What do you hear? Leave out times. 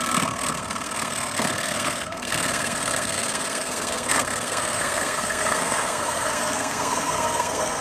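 A hand-held gouge cutting a spinning wood blank on an electric wood lathe: a steady scraping, shaving noise over the hum of the lathe.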